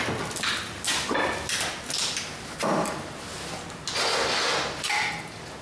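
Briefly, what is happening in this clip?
Metal clunks and knocks as foil-wrapped knife blades are lifted from a heat-treating kiln with tongs and quenched between aluminium plates on a steel bench.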